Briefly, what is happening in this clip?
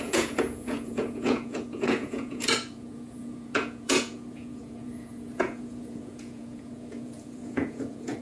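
Phillips screwdriver turning small screws out of a plastic computer housing.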